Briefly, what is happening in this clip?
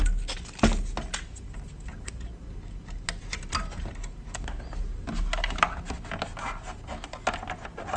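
Hands handling and turning over a ZX Spectrum+'s plastic case, with scattered scrapes and knocks.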